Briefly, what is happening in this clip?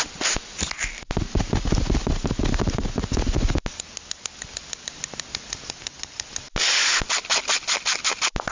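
Pencil scribbling on paper.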